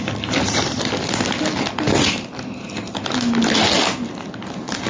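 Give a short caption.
Gift-wrapping paper crinkling and rustling in uneven spells as hands handle a wrapped present and pull it open.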